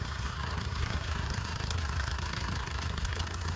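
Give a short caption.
1952 International Harvester TD-9 crawler's gas-start diesel engine running steadily at idle.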